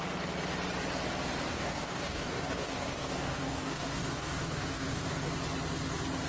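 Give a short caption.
Steady drone of running diesel machinery in a ship's engine room: a low hum under a broad rushing noise.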